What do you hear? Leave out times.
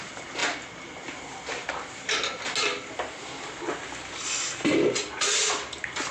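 Calf suckling at a desi cow's udder: irregular wet smacks and clicks.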